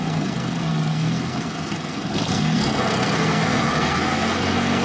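A UAZ-469 off-roader's engine working under load as it crawls through deep mud, with the wheels churning and slipping on worn, near-slick tyres. A rush of noise joins about two and a half seconds in.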